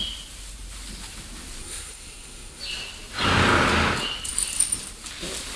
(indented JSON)
{
  "title": "Düsseldorf, Bauernhäuser Weg, Pferdestall",
  "date": "2008-06-16 17:34:00",
  "description": "Pferdehof am Segelflughafen Düsseldorf, Hubbelrath, im Stall, Hundewimmern, Pferdehufe\n- soundmap nrw\nproject: social ambiences/ listen to the people - in & outdoor nearfield recordings",
  "latitude": "51.27",
  "longitude": "6.85",
  "altitude": "110",
  "timezone": "Europe/Berlin"
}